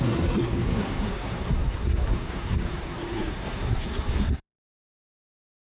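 Wind buffeting the microphone, heard as a gusty low rumble. It cuts off abruptly to total silence near the end.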